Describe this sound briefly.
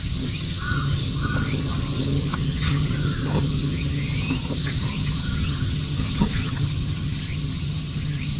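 Outdoor ambience: small birds chirping and twittering, short rising calls scattered throughout, over a steady low rumble.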